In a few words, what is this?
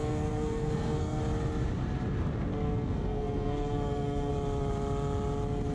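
car engine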